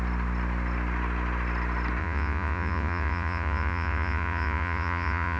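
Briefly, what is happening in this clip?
Crickets chirping in fast, even pulses over a steady low hum from worn VHS tape.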